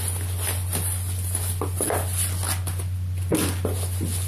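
Hands handling a fabric first-aid kit pouch and tugging at its zipper pull: a few short knocks and rustles, the loudest about two and three and a half seconds in, over a steady low hum.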